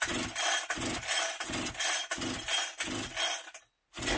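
Two-stroke chainsaw being pull-started: the recoil starter rope is yanked about twice a second with a rasping stroke each time, and the engine is turned over but has not yet caught.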